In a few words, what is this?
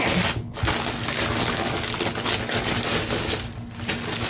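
plastic wrapping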